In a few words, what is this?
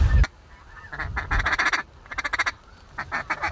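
goose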